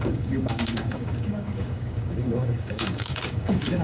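Computer keyboard keys being tapped: a few clicks about a second in, then a quick run of clicks about three seconds in, over faint murmuring voices.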